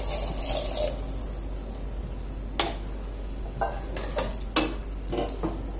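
Coconut milk poured into a pressure cooker of vegetables, followed by a metal ladle stirring the mix and knocking against the pot several times.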